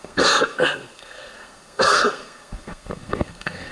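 A man coughing into a microphone: two quick coughs about half a second in, then a single cough about two seconds in, followed by a few faint small clicks.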